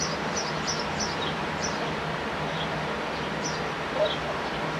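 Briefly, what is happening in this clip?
Sparrows chirping in short, scattered high notes over a steady outdoor hiss and low hum.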